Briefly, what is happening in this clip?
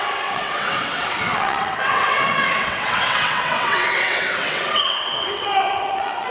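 Basketball bouncing on a hardwood gym floor, with scattered sharp strikes, against a steady mix of shouting voices from players and spectators, all echoing in a large gym.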